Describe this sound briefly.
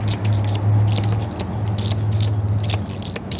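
Garden-hose water spitting irregularly out of a pressure washer's spray wand, with the engine off, as air bubbles are purged from the pump and hose, and spattering as it lands.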